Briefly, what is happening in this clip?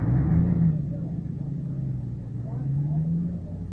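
A car engine running close by, its pitch rising and falling, over a steady rumble of street noise.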